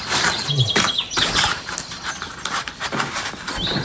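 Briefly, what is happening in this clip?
Hands handling and opening a taped cardboard shipping box: scattered scrapes, taps and rustles of cardboard. Birds chirp repeatedly in the background.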